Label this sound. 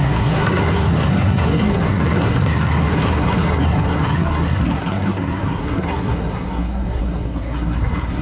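boat engine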